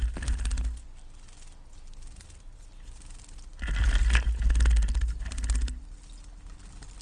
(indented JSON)
{
  "title": "Forest Garden, UK - bird bath",
  "date": "2022-09-22 16:43:00",
  "latitude": "52.29",
  "longitude": "1.16",
  "altitude": "55",
  "timezone": "Europe/London"
}